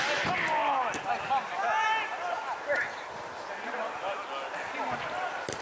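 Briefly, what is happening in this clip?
Five-a-side football being played: a ball being kicked.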